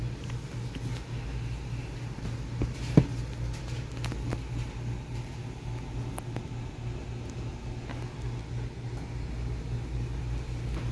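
Steady low machine hum, with scattered light taps and knocks and one sharper knock about three seconds in.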